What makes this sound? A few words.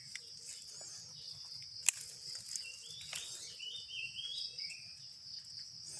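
bird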